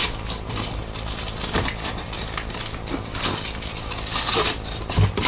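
Aluminium foil being torn off and crinkled: irregular crackling rustles in small bursts, strongest near the start and again around three and a half to four and a half seconds in.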